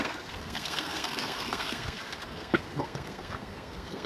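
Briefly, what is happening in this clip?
Sea waves washing against coastal rocks, with wind buffeting the microphone.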